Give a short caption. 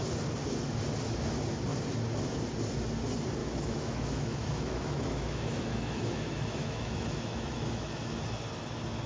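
Meitetsu 300 series electric train pulling into an underground station platform.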